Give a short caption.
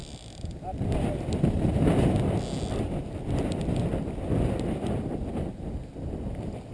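Wind buffeting the microphone over a flowing river, an uneven rumbling noise that swells and fades.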